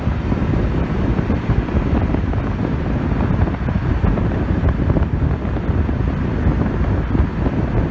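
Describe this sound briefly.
Wind buffeting a phone microphone held out of the window of a car moving at highway speed, a steady loud rush heaviest in the low end, with road and engine noise beneath.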